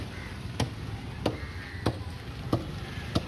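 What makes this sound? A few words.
knife chopping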